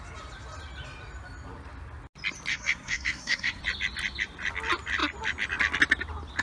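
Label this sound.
duck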